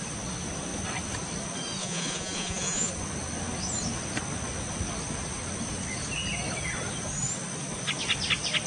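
Outdoor ambience of a steady high-pitched insect drone with a few short, scattered bird chirps, and a rapid run of sharp chirps near the end.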